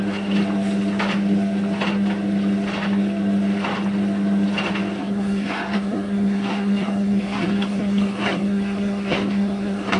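Indesit IWD71451 front-loading washing machine turning its drum during a Cottons 60 wash: the drive motor hums steadily while the wet laundry drops in the drum about once a second. The motor cuts off suddenly near the end as the drum stops turning.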